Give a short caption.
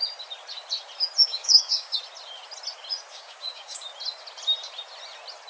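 American goldfinch twittering.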